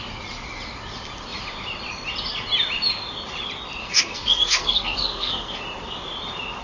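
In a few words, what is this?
birds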